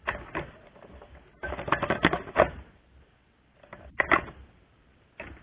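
Plastic bubble wrap and cardboard crinkling and rattling against a wire cage as they are handled, in several short bursts of crackling clicks, the loudest about one and a half seconds in and again near the middle.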